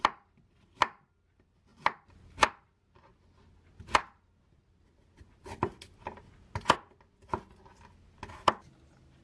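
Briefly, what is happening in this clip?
Kitchen knife chopping vegetables on a wooden cutting board: a string of sharp, separate knocks.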